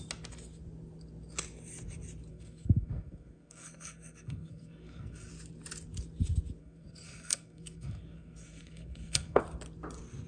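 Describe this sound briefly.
Carving knife slicing shavings off a block of jelutong wood.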